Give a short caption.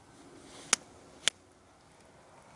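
A can of Skoal Long Cut dip being packed on its side: about six sharp taps at uneven intervals as the tin is struck to pack the tobacco tighter.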